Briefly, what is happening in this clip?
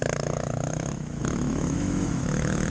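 Dirt bike engine revving up and down as it is ridden along a narrow dirt trail.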